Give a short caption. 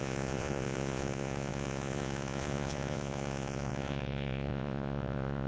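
Mini bike engine running under way, its revs rising and falling as the throttle is opened and eased off several times.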